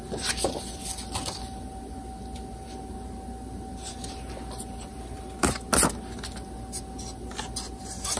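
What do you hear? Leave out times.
Paper cards and a booklet handled by hand over a cardboard box insert.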